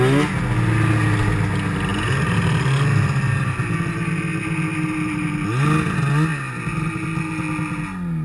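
Two-stroke snowmobile engines idling, with short blips of throttle about two, three and six seconds in. Near the end the engine note falls in pitch and fades as an engine winds down.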